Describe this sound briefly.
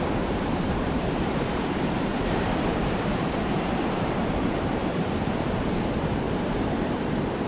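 Ocean surf washing steadily onto the beach.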